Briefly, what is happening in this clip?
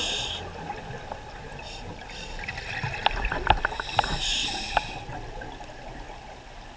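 Scuba diver breathing slowly through a regulator underwater.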